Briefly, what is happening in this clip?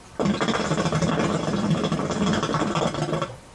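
Hookah water base bubbling as smoke is drawn through the hose.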